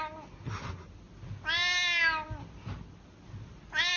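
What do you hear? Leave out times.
Siamese-type cat meowing repeatedly.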